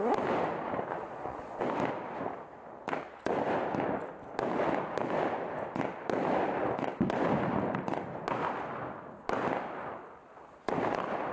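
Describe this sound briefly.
A 30-shot 16mm consumer firework barrage cake firing its shots in steady succession.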